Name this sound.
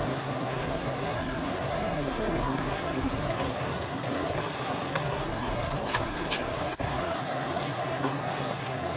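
ambience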